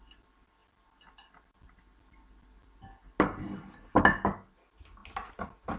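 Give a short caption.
Kitchenware being handled at a plastic mixing bowl with a whisk in it.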